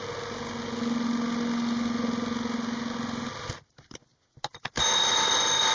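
Metal lathe running with a steady hum. It cuts off about three and a half seconds in, a few clicks follow, then for about a second and a half a straight knurling wheel presses into the spinning workpiece with a bright, high ringing.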